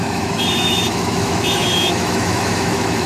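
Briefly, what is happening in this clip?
Rice combine harvester's diesel engine running steadily as it cuts paddy.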